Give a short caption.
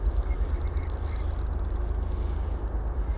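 Wind buffeting the camera microphone on open ice, a steady low rumble that rises and falls.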